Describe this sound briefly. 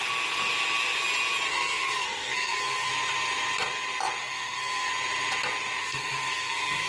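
KitchenAid Ultra Power stand mixer running steadily with a motor whine, creaming cream cheese in its steel bowl.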